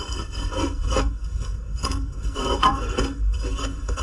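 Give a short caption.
Crimping pliers being squeezed shut on a new cable shoe on the van's broken starter-motor cable: irregular clicks and rubbing of metal tool and wire.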